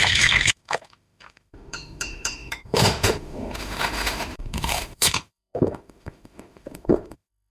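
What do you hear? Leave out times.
A string of short household sounds, each cut off into dead silence: liquid pouring, thunks and clinks.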